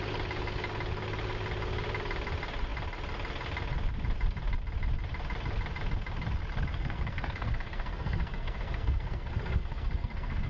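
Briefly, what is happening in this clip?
Bukh Juno tractor's diesel engine running.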